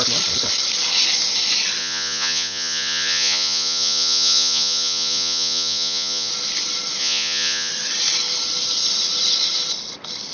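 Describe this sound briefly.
Sandpaper hissing against the inside of a turned wooden bowl spinning on a wood lathe.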